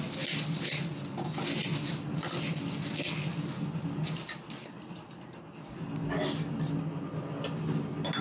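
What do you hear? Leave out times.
Dry puffed rice and namkeen being tossed and mixed by hand in an aluminium pot: an irregular rustle with sharp rattling clicks against the metal, over a low steady hum.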